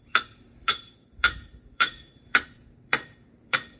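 Shop hammer tapping a metal fence-post extension down into a metal fence post: seven even strikes, about two a second, each with a short metallic ring.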